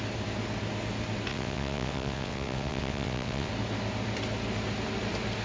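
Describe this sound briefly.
Steady mechanical hum from a running motor-driven machine, holding one constant low pitch, with a few faint ticks.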